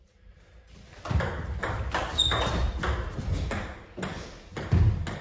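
Table tennis rally: the ball clicking off the bats and the table in quick succession, starting about a second in, with a heavier thump a little before the end.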